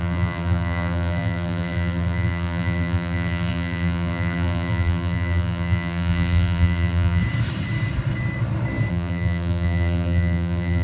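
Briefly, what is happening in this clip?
Low engine rumble of heavy machinery.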